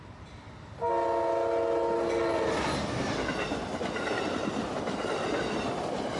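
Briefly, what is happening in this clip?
Amtrak passenger train led by a P42DC diesel locomotive.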